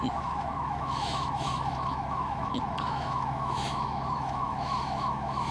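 Store security alarm siren sounding without pause, a fast sweeping warble repeating several times a second. An officer takes the alarm for one that is malfunctioning and keeps turning off and on. A steady low hum runs beneath it.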